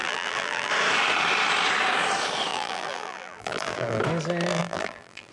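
Food processor running as it blends a wet jerk paste of scallions, scotch bonnets and ginger, a steady whirring churn that winds down about three seconds in. A few sharp clicks and knocks follow.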